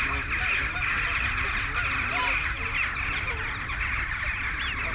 Dumfries, UK - whooper swan soundscape ... dummy head ...
whooper swan soundscape ... folly pond ... dummy head with luhd in ear binaural mics to olympus ls 14 ... bird calls from ... mute swan ... canada geese ... mallard ... oystercatcher ... wigeon ... shoveler ... snipe ... teal ... jackdaw ... redshank ... barnacle geese flock fly over at 23 mins ... ish ... compare with sass recording made almost the same time in the scottish water hide some 100m+ away ... time edited extended unattended recording ...